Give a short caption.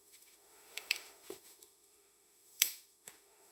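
Fresh lemongrass stalks being peeled by hand: about six sharp, crisp snaps as the outer leaf sheaths crack and tear away, with some soft rustling of the leaves between them.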